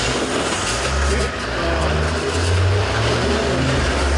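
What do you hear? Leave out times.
Large school-bus engines running and revving in uneven surges as the derby buses manoeuvre. A background of voices runs under the engines.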